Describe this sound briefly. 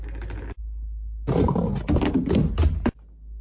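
Kitchen items and food packaging being handled in four bursts of clattering, knocking and crackling, with pauses between.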